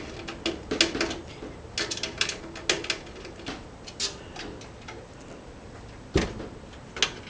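Irregular small metallic clicks and taps of screws and tools being worked against a steel computer case while the motherboard is fastened down, with a couple of sharper knocks in the second half.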